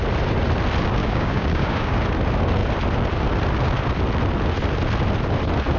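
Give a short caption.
Royal Enfield Continental GT 650's parallel-twin engine running steadily while the motorcycle is ridden at speed, buried under heavy wind buffeting on the microphone.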